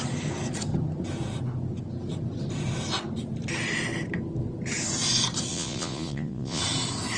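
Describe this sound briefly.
Felt-tip marker drawing on paper: a quick, irregular run of short and longer scratchy strokes as the tip is dragged across the sheet.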